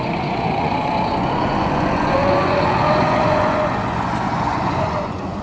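Tour bus engine running as the bus maneuvers to park, with a faint whine that rises and then falls in pitch over a few seconds.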